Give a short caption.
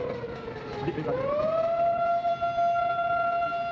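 A siren wailing over the low rumble of a train.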